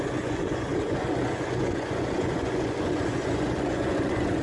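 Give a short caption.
Small motorcycle engine running steadily while riding, mixed with wind rumbling on the microphone.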